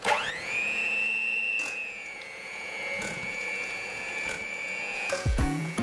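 Miyako electric hand mixer switched on at its lowest speed: a click, then the motor's whine rises quickly and holds steady as the beaters work a bowl of white vegetable shortening.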